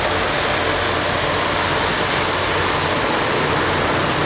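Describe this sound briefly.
Loram rail grinder train grinding the rails as it moves through the interlocking: a loud, steady, harsh grinding hiss over a low rumble of the train.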